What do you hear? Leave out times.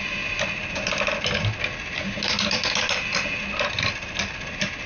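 Wooden marble machine running: glass marbles clacking and rolling along wooden tracks and through the lift, with loose clicks throughout and bursts of rapid clattering several times, over a faint steady hum.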